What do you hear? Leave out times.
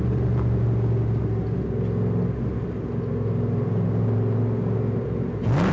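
Factory Five Racing Cobra replica's V8 engine and exhaust, heard from the open cockpit inside a tunnel: a steady low running note.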